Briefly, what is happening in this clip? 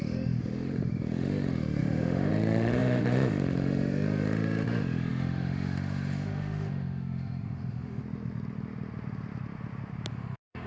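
125cc pit bike engine running and revving as the bike is ridden around, its pitch rising and falling with the throttle.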